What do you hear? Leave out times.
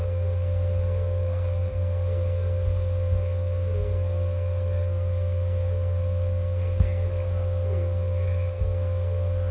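Steady low electrical hum on the recording.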